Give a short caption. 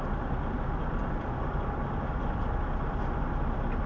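Semi truck's diesel engine running steadily, heard from inside the cab.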